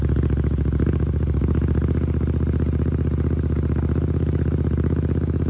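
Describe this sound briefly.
Royal Enfield Interceptor 650's parallel-twin engine running at a steady speed on the move: a deep, even, fast firing beat with no change in pitch.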